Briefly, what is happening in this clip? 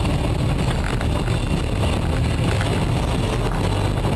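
Car engine and road noise while driving, steady throughout, with the low engine note shifting in pitch now and then.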